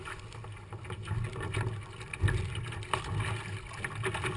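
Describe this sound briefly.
Water splashing and rushing along the hull of a Moth sailing dinghy.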